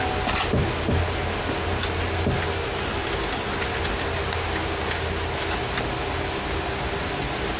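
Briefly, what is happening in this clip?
Hands working on plastic dashboard trim: scattered clicks and knocks.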